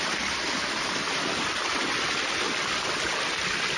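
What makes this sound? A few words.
waterfall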